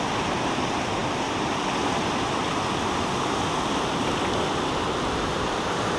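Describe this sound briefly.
River rapids rushing over rocks.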